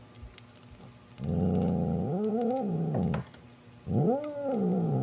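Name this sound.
cat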